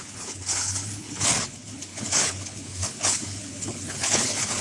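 Hydraulic excavator with a scrap shear attachment working, its engine humming steadily under short bursts of scrap car metal scraping and rattling about once a second.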